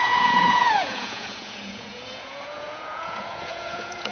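Radio-controlled electric speedboat's motor whining at high throttle, then dropping sharply about a second in as the throttle is cut, followed by a fainter whine that slowly rises again. A short click near the end.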